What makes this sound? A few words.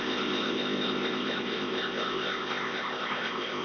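potter's wheel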